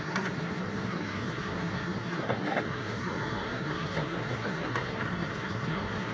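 Tractor engine idling steadily, with a few light metallic clinks as tools are picked from a socket set.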